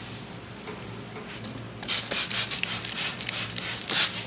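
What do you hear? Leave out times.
Plastic protection film and its backing sheet crinkling and rustling as the pieces are handled and peeled apart, in three bouts.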